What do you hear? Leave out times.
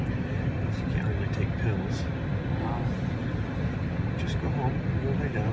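Steady low rumble of a car idling, heard from inside the cabin, with faint mumbled speech now and then.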